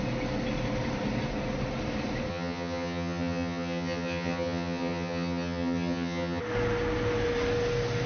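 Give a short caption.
Gleaner M2 combine running under load while cutting soybeans, heard from inside the cab.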